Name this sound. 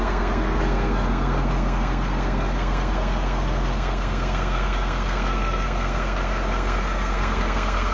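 truck engine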